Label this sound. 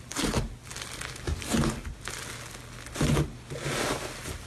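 slime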